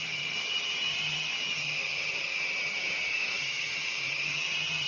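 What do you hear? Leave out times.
Small electric RC helicopter flying, its motor and rotors making a steady high-pitched whine that wavers slightly in pitch as it hovers and moves.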